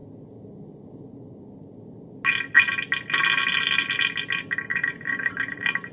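Monitor lizard's vent passing gas as green mucus diarrhea is expelled: a high-pitched, fluttering squeak starting about two seconds in and lasting nearly four seconds, then a short spluttering burst near the end. It is a sign of the lizard's mucus diarrhea.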